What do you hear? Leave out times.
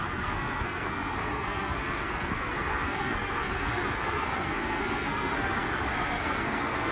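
Steady, loud rushing noise of water over a phone's microphone held underwater.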